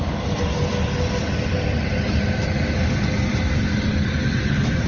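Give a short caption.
Freight train passing close by: a ZSSK Cargo class 131 twin-unit electric locomotive goes past first.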